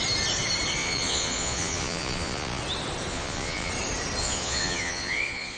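Outdoor ambience: birds chirping and whistling in short repeated calls over a steady rushing hiss, fading out near the end.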